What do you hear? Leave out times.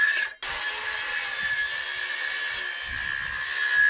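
Circular saw cutting through a thick rough-cut timber beam, in several long stretches separated by short pauses and a few knocks. In the last stretch the saw runs louder, and its pitch drops as the motor winds down just before it stops.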